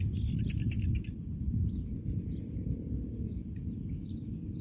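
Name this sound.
watercock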